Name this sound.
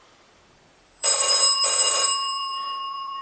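telephone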